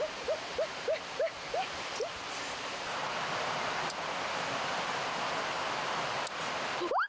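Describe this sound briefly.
Water bubbling and plopping.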